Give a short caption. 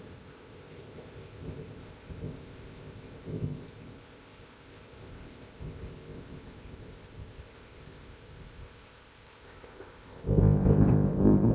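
Thunderstorm with rain: low rumbling of thunder.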